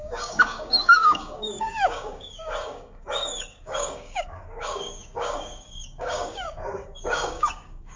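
A timid dog screaming and yelping in protest at having its neck handled, a run of a dozen or so sharp cries at about two a second. It ends in a fainter whine near the end.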